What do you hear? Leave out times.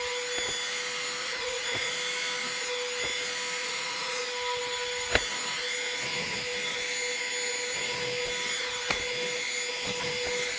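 Vacmaster Joey Compact vacuum running with a steady high whine as its brush nozzle sucks sand and crumbs off pool-table felt, with a few sharp ticks of grit going up the nozzle.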